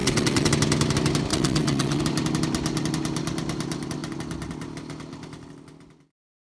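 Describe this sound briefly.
Film projector running.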